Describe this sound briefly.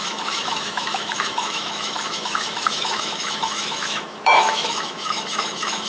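Wire whisk stirring a thin peanut butter and soy sauce sauce in a glass bowl, with faint steady scraping and small ticks of the wires against the glass, breaking the peanut butter up so the sauce turns smooth.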